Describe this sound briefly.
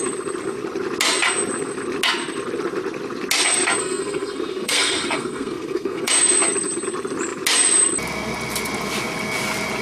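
Heavy hammer blows on a steel set bar held against the edge of a round steel firebox plate for a Sentinel steam waggon's boiler.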